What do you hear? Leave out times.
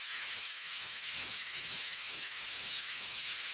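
Continuous rough, scratchy hissing noise, cut off abruptly for an instant several times.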